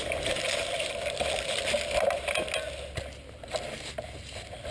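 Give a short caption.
Mountain bike riding a dirt forest trail, heard close from a camera mounted on the fork: a steady stream of rattles, knocks and scrapes from the bike and tyres over the ground.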